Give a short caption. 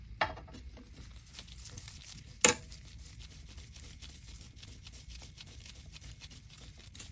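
Hand tools working small bolts into a motorcycle gearbox case: scattered light metallic clicks and clinks as a hex key turns and bolts are threaded in and snugged, with a few sharper clinks now and then.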